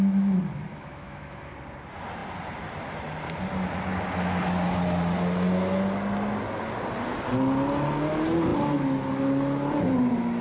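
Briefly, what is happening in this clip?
Ferrari sports cars, among them 458 Italias with their 4.5-litre V8s, driving past one after another.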